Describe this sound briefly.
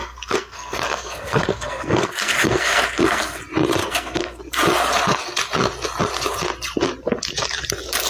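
Close-miked chewing of crushed and powdery refrozen ice.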